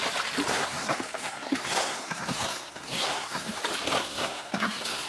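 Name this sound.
water splashing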